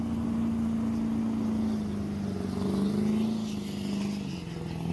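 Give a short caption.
Pickup truck engine running at high revs under full load as the truck drags a weight-transfer pulling sled. The engine note holds steady.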